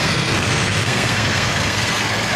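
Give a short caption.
Street traffic noise with motorcycle and scooter engines running and passing, and people talking in the background.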